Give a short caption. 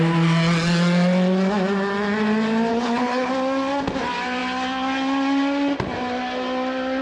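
Racing car engine accelerating hard up through the gears, its pitch climbing and dropping back at each upshift.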